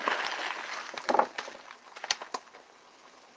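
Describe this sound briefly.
Beaten eggs sizzling softly in a nonstick frying pan, with a few louder spells of sizzling and spoon scraping as the eggs are stirred.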